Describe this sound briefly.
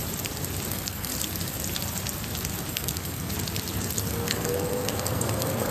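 Steady rain falling.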